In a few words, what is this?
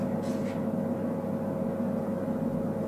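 airbrush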